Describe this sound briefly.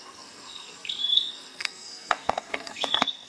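Clicks and knocks of Lansky sharpening hones and their plastic case being handled.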